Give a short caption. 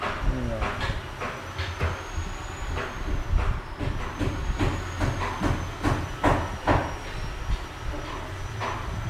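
Computer keyboard keys clicking at an irregular pace, a few strokes at a time, over a steady low background rumble.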